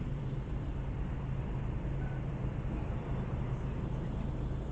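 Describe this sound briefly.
Steady low engine hum over a constant wash of street traffic noise.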